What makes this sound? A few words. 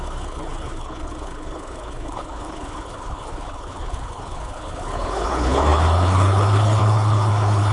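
car engine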